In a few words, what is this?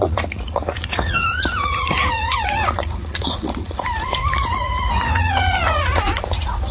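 dog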